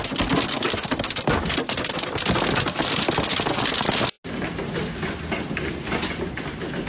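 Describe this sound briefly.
Hail pelting a car's windshield and body, a loud, dense clatter of impacts on glass and metal.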